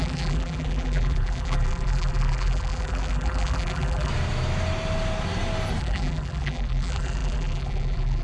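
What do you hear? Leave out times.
Work truck's engine and road noise heard from inside the cab while driving.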